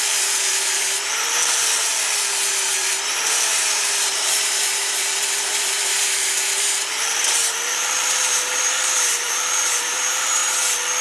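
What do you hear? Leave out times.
Electric angle grinder with a sanding disc sanding a carved wooden pumpkin: the motor runs steadily under the rubbing of abrasive on wood. Its pitch drops each time the disc is pressed into the wood and picks up again as it is eased off, several times over.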